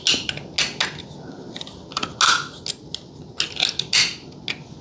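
Irregular sharp clicks and clacks from handling a retractable box-cutter utility knife as its handle halves are fitted back together over spare blades stored inside, about a dozen clicks, the loudest two near the middle and about a second later.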